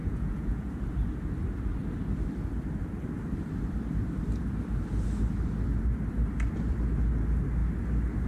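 Wind buffeting the microphone: a steady low rumble, with a faint click near six and a half seconds in.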